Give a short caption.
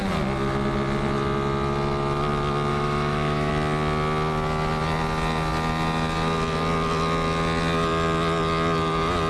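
Yamaha Jupiter Z underbone motorcycle's single-cylinder four-stroke engine heard from the rider's seat while riding at steady cruising revs.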